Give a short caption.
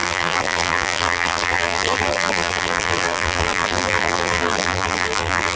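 Audience applauding.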